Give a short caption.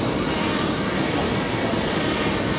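Small printed-circuit-board quadrotor's motors and propellers whirring as it lifts off and makes short hops just above the floor.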